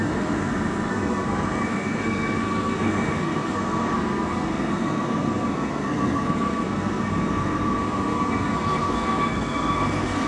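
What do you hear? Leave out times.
Workshop machinery running.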